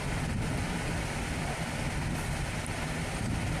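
Steady background noise with no distinct events: a low rumble under an even hiss, of the kind a room fan, air conditioner or distant traffic makes.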